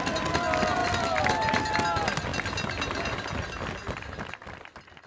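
Crowd sound at a race: voices and a few shouts over a noisy haze, with many short clicks, fading out near the end.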